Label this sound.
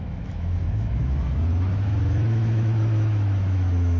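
train engine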